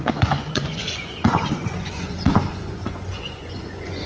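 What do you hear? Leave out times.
Basketball being dribbled and bounced on an outdoor hard court during a pickup game.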